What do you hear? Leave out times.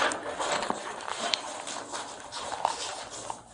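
Crinkling and rustling of plastic and paper packaging being opened and handled close up: a gunshot-residue swab kit being unwrapped. It comes in bursts of crackles with short pauses.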